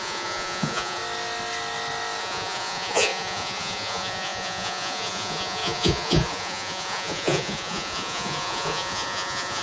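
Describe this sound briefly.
Electric pet hair clipper running steadily during trimming, with a few short knocks.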